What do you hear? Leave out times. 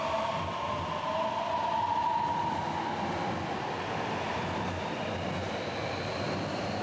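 Xiamen Metro Line 2 B-type electric train pulling out of the station, its IGBT-VVVF traction inverters whining over the rumble of wheels on rail.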